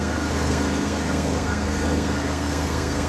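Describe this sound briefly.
Carpet-cleaning extraction machine running with a steady, unbroken drone: engine and vacuum hum with a constant whine over a rushing noise.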